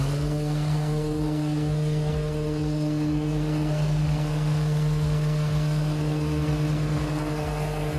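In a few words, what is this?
orbital sander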